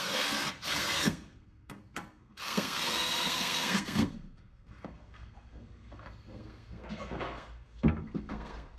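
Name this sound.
power drill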